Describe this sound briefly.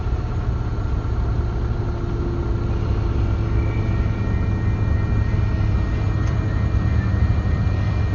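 Low, steady rumble of TasRail locomotive TR03's diesel engine approaching in the distance.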